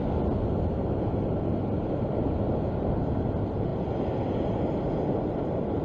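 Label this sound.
wind and surf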